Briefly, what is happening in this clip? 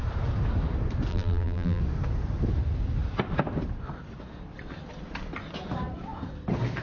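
Wind buffeting the microphone of a rider moving fast on a bicycle.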